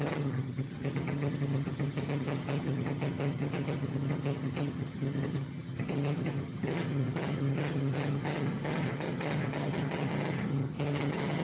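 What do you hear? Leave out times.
Drag-built 'sleep engine' underbone motorcycle's 200 cc engine running fast at idle.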